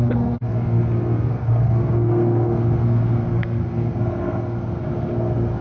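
A steady, low engine hum runs on with outdoor ambience, broken by a brief cut about half a second in.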